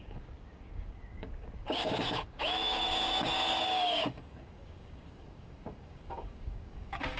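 Handheld electric drill running in two bursts, a short one and then a longer one of about a second and a half, its pitch sagging as it stops. A brief clatter near the end.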